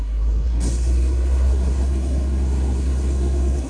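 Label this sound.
garbage truck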